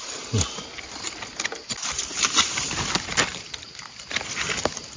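Knife scraping and prying in gritty soil and leaf litter as a mushroom is dug out of an earth bank, with irregular small clicks and rustles and a brief low thud about half a second in.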